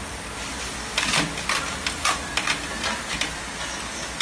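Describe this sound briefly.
A trowel clicking and scraping against small mosaic tiles as cement grout is worked over a tiled stair tread.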